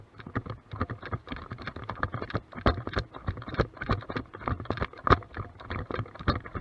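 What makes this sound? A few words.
footsteps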